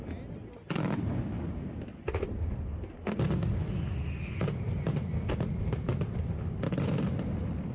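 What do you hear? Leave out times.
Aerial fireworks shells bursting one after another in sharp, irregular bangs over a low rumble.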